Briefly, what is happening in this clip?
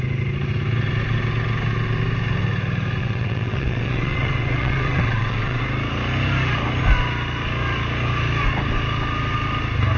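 ATV engine running steadily while riding a trail, its pitch rising and falling a little with the throttle, with a few short sharp knocks and clatter.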